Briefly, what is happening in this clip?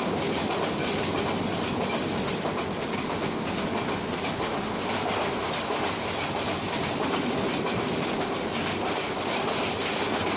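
Mohanagar Goduli passenger train running along the track: a steady, loud rumble and rattle of wheels on rails, with occasional clicks.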